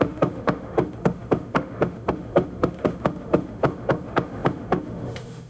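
Cardamom being pounded with a white stone pestle in a stone mortar: sharp, even knocks, about four a second, that stop about a second before the end.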